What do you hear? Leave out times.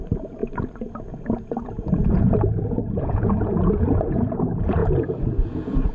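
Muffled underwater water noise picked up through a camera's waterproof housing.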